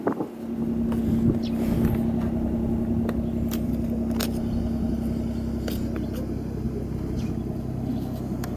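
A steady low engine hum, with scattered light clicks and scrapes.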